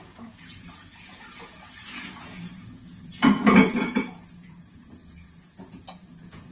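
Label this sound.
water tap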